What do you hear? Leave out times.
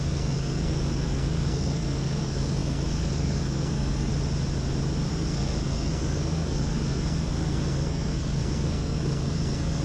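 Helicopter in steady flight: a constant loud drone of rotor and engine, with a steady high whine above it.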